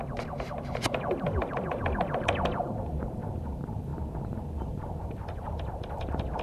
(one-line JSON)
{"title": "Green Bridge, Brisbane permanent installation", "latitude": "-27.50", "longitude": "153.02", "altitude": "3", "timezone": "GMT+1"}